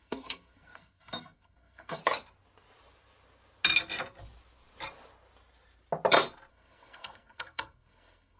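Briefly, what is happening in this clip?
Steel lathe tooling being handled by hand: a series of separate metal clinks and clanks as the tool post clamp and tool holder are taken off and a boring bar is set in place.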